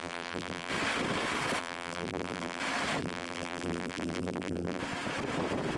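Steady road noise from inside a moving vehicle: engine and tyres under a constant rush of wind.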